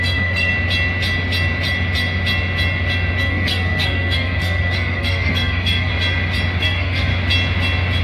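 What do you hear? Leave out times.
Metra commuter train standing at the platform: its diesel locomotive runs with a steady low hum under a steady high-pitched whine.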